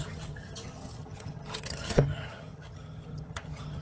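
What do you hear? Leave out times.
Fillet knife cutting and scraping through a yellowfin tuna's flesh along the backbone on a cutting board.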